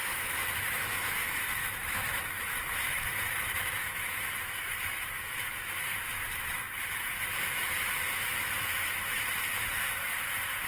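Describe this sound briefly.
Wind rushing and buffeting over the microphone of a camera riding along on a bicycle, mixed with the hiss of tyres rolling over rough, cracked asphalt. The noise is steady, swelling a little now and then.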